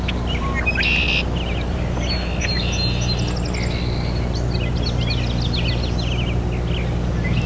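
Red-winged blackbirds singing and calling in a territorial contest between males: short buzzy trills and a run of quick downslurred notes, over a steady low hum.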